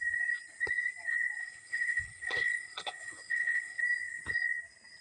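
Crickets chirping in a steady pulsing trill, about three pulses a second, over a fainter high hiss of other night insects. A few sharp knocks of a metal spatula against the wok, the loudest about halfway through.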